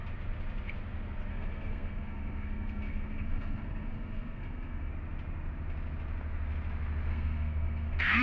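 Coach bus running on the road, a steady engine and road rumble heard from inside the bus. Near the end a horn sounds twice in quick succession, each short blast rising and then falling in pitch, louder than the rumble.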